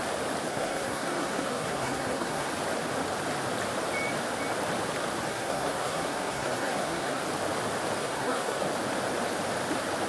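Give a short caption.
Shallow river water rushing over a riffle, a steady, unbroken noise.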